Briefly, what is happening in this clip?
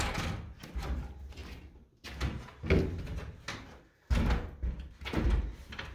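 A wooden-floored room rings with a series of loud knocks and clatter, about six sharp hits with smaller rattles between, as a tall stepladder is shifted about and its metal spreader bars are opened out.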